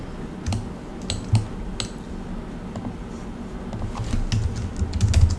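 Computer keyboard typing with mouse clicks: a few scattered clicks, then a quicker run of keystrokes in the second half as a name is typed in.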